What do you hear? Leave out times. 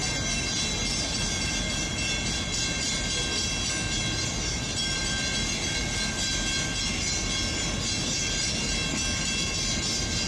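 An approaching freight locomotive's multi-note air horn sounds four blasts, long, long, short, long: the standard grade-crossing warning. Under and after it runs the steady low rumble of the slow-moving train.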